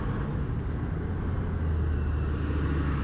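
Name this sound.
bus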